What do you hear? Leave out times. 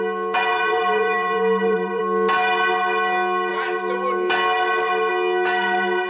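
Church bells ringing, heard close up inside the bell chamber.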